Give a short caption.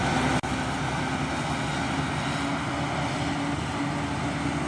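Claas self-propelled forage harvester and the tractors hauling beside it running under load while chopping maize.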